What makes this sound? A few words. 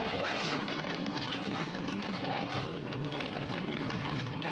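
fire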